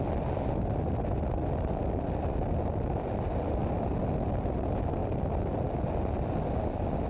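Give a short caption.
Flexwing microlight trike in flight: a loud, steady drone of its engine mixed with rushing air over the microphone.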